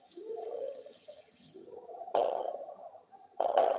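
Soft pigeon cooing, wavering and gliding, in the first half, then two short, louder bursts of noise, about two and a half and three and a half seconds in.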